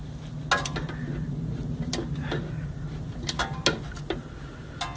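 Irregular sharp metallic clicks and clinks, about eight in all, from a torque wrench and a steel pry bar working a flexplate-to-torque-converter bolt while the flexplate slips and rotates. A low steady hum sits underneath for the first half or so.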